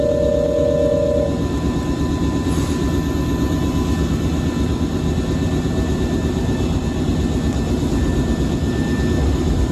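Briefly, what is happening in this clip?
Nankai 6200-series electric train running in alongside the platform.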